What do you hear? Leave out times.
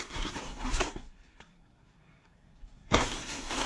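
Hands rummaging through a bag of discarded computer parts and cords: the bag rustling, with hard plastic and metal parts knocking and clattering against each other.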